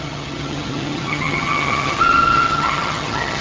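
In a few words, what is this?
whistling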